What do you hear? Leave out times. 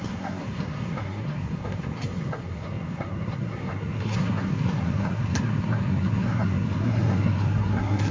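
DAF XF truck's diesel engine and road noise heard inside the cab while driving, a steady low drone.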